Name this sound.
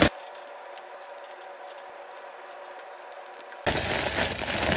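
water tap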